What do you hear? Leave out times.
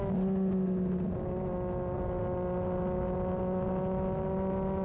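Sport motorcycle's engine under hard riding on a race track. The engine note falls under braking and climbs under acceleration through the corners, with a few sudden steps in pitch at gear changes, over a steady rush of wind.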